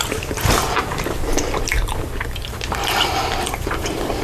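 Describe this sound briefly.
Close-miked biting and chewing of a sushi burrito, with irregular wet mouth clicks and smacks and occasional crunches as the nori-wrapped rice and fillings are eaten.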